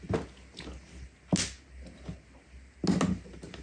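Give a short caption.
Mahjong tiles clacking as they are drawn and discarded onto a felt-topped mahjong table.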